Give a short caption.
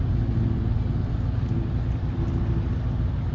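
Steady low drone of a motorboat engine running out on the harbor, mixed with a low rumble of wind on the microphone.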